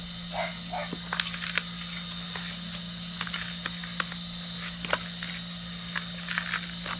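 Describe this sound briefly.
Handfuls of moist potting mix crumbling and dropping into a black plastic nursery pot around a rootstock, making scattered light ticks and patters.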